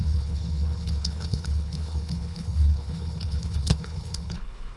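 Scattered clicks of a computer mouse and keyboard, over a low hum that cuts off about four and a half seconds in.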